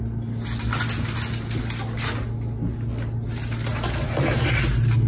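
Aluminium foil crinkling and rustling in irregular crackly bursts, over a steady low hum.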